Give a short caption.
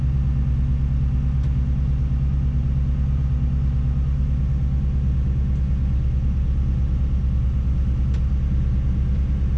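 Diesel engine of a Tadano ATF 180G-5 all-terrain crane, heard from inside the operator's cab, running steadily.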